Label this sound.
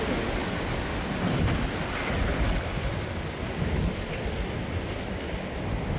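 ocean waves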